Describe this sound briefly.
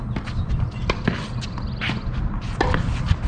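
Tennis balls struck by rackets during a rally.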